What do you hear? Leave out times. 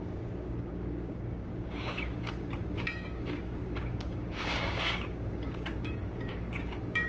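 A person slurping spicy chewy noodles.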